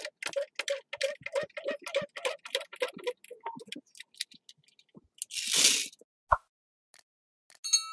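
Homemade scissor floor jack being worked by its handle under a car, giving a fast, even run of metallic clicks, about four a second, that stops after about three and a half seconds. A short hiss follows about two seconds later, then a single knock.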